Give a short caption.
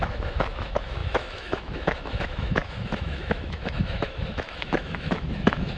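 Running footsteps on a leaf-strewn dirt trail, a quick even beat of crunching footfalls throughout, over a low rumble.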